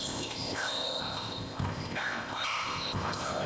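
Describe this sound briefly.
Basketball game sounds in a large gym: a ball bouncing on a hardwood court, with players and spectators calling out, all echoing in the hall.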